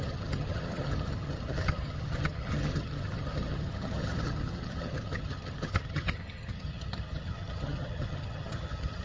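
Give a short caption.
Gravel bike tyres rolling over a gravel road: a steady rushing crunch of loose stones, dotted with many small ticks and crackles.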